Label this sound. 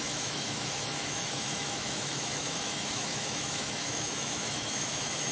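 hair clippers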